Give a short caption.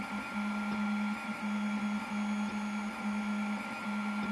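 Snapmaker 2.0 A150 laser cutter running a cut in plywood: the machine's motors drive the laser head with a steady hum that drops out briefly many times as the head changes direction, over a thin steady high whine.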